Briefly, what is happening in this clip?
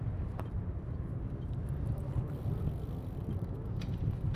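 City street traffic heard from a moving bicycle as a steady low rumble.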